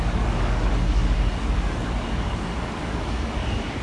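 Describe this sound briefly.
Low rumble of a diesel-hauled train, slowly fading as it draws away.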